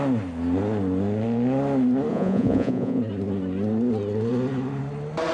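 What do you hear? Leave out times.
Rally cars' engines at full attack on a stage. A Škoda Fabia R5's turbocharged four-cylinder rises and falls sharply through gearshifts and throttle lifts.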